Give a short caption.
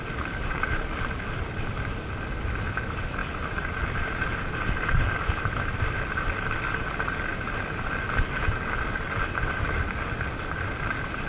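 Fat bike rolling along a gravel path: an uneven low rumble of the tyres and frame over the rough surface.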